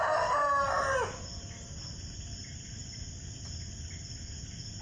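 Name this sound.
rooster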